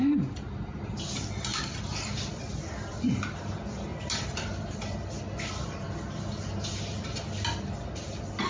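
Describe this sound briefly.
A spatula stirring and turning stir-fried celery and chicken in a stainless steel frying pan, with scattered clinks and scrapes of the spatula against the pan.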